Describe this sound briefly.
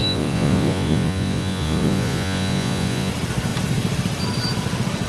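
Motorbike engines running steadily in street traffic, heard from among the riders.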